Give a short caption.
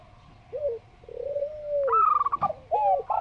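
Several doves cooing over one another: spotted dove (tekukur), zebra dove (perkutut) and local collared dove (puter). There are low arched coos, quick falling runs of notes and higher trilled phrases.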